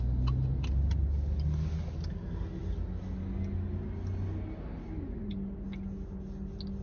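Car engine running steadily, heard from inside the cabin, its hum gliding down a little to a lower steady pitch about four and a half seconds in. Faint small clicks and sips come from drinking from a can.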